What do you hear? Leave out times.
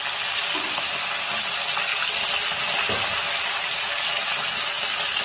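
Hot oil sizzling and crackling steadily as small whole fish deep-fry in a metal karahi, with a few faint clicks. The fish are being fried on until crisp and deep red.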